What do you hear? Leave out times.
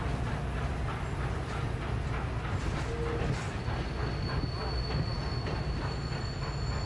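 Norfolk Southern passenger cars rolling past on the rails, their wheels clacking over rail joints in a steady rhythm over a continuous rumble.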